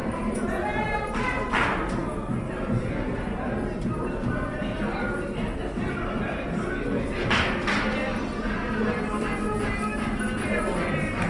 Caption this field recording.
eavesdropping from the renaissance court on a senior citizen belly dancing class